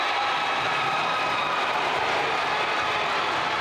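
Steady, loud, echoing din of a basketball game in an indoor sports hall, a mix of crowd noise and court sounds.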